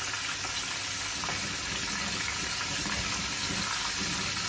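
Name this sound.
frying fish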